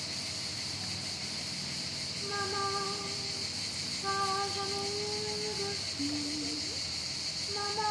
Saintes-Maries-de-la-Mer, Frankreich - Château d'Avignon en Camargue - Sound art work by Emma Dusong, 'Le domaine des murmures # 1'.
Château d'Avignon en Camargue - Sound art work by Emma Dusong, 'Le domaine des murmures # 1'.
From July, 19th, to Octobre, 19th in 2014, there is a pretty fine sound art exhibiton at the Château d'Avignon en Camargue. Titled 'Le domaine des murmures # 1', several site-specific sound works turn the parc and some of the outbuildings into a pulsating soundscape. Visitors are invited to explore the works of twelve different artists.
In this particular recording, you hear a sound art work by Emma Dusong, the sonic contributions of several unidentified crickets, still the drone of the water pump from the machine hall in the distance, as well as distant traffic and the chatter and laughter of some visitors passing by.
[Hi-MD-recorder Sony MZ-NH900, Beyerdynamic MCE 82]